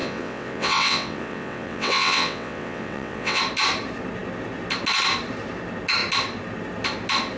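Ultrasonic piezo buzzer popping as its trigger button is pushed repeatedly: about ten sharp pops with a brief metallic ring, singly or in quick pairs roughly every second, over a steady background noise. The builder says each pop sends a pressure wave into the Graviflyer's center plate to tune it into phase.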